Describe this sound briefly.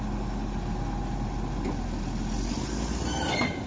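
Komatsu D155AX crawler bulldozer's diesel engine running steadily at idle.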